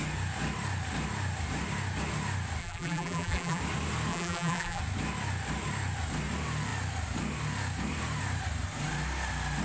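Motorstar Idol underbone motorcycle engine running, its speed rising and falling as it is revved. It is running after its timing chain tensioner spring has been replaced and the timing adjusted.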